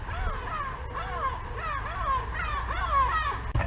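Several birds calling at once, short harsh arched calls overlapping a few times a second. Just before the end a fast run of loud clicks sets in.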